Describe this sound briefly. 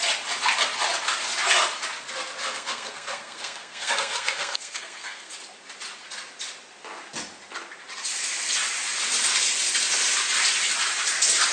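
Kitchen handling sounds: dishes and utensils being moved and set down, with irregular knocks and clinks.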